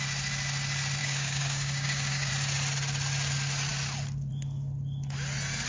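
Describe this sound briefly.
Milwaukee 12-volt cordless drill spinning a wire wheel brush against tree bark: a steady motor hum under a dense scratchy hiss as the bristles scour off spray paint.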